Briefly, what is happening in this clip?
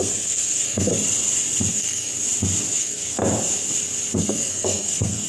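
Rolling pin rolling out a ball of bread dough into a round, back and forth.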